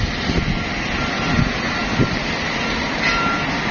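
Steady rumble of vehicles and construction machinery with some wind on the microphone, and a faint reversing beeper repeating evenly behind it.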